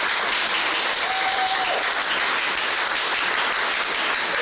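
Audience applauding steadily, with one held cheer from a listener about a second in.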